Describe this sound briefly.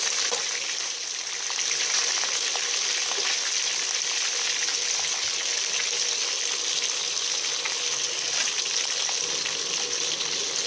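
Pieces of snakehead fish frying in a wok: a steady sizzle dotted with small pops and crackles.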